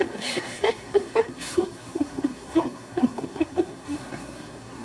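Maltese puppy giving a quick run of short, sharp yips while playing, thinning out near the end.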